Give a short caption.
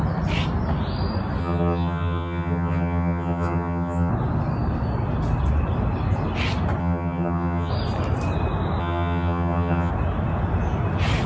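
Outdoor background: a steady low hum and hiss, with occasional bird calls and a few faint clicks.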